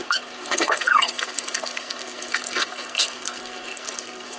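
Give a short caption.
Goat meat stew simmering and bubbling in a wide pot on a tabletop burner, with scattered sharp clicks and small pops over a faint steady hum.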